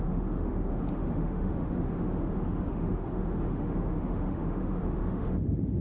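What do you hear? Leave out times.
Steady in-flight cabin noise of a Boeing 787-8 Dreamliner at cruise, an even rushing drone of airflow and engines.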